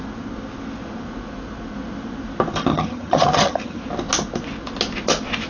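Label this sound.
camera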